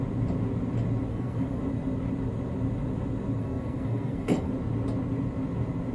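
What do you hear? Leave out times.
Steady low mechanical hum of a fan or air-handling unit, with a few faint light ticks.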